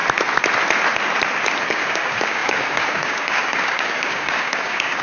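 Audience applauding, many hands clapping at once in a steady patter with a few sharper claps standing out.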